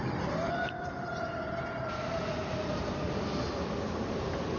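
A fire engine's Federal Q2B mechanical siren whining over heavy engine and road noise. Its pitch rises about half a second in, then slowly winds down.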